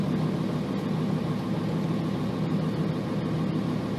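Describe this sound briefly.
Nissan Diesel FE6 inline-six diesel of a 1990 Nissan Diesel RM bus running steadily under way, heard from inside the cabin. The engine runs at rather high revs, on a bus whose transmission is known for gear whine.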